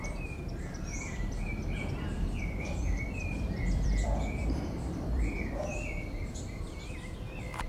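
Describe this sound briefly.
Outdoor ambience of many birds chirping and calling, short overlapping chirps repeated throughout, over a steady low rumble.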